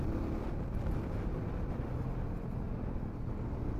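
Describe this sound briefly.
Dirt bike engine running under way, its pitch rising and falling several times with throttle and gear changes.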